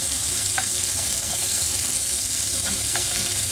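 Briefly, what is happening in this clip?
Sliced onions sizzling in a frying pan while a wooden spatula stirs and scrapes them round the pan, with many small scrapes and taps.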